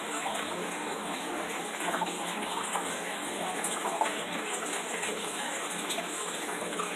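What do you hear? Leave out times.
Aquarium water running steadily, a continuous trickle and splash with a low even hum underneath, typical of a tank's filter or aeration.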